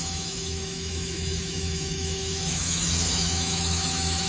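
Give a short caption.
Mazak QTN-200MY CNC turning center running at speed: a steady mechanical whine over a hiss, with a low hum that pulses evenly.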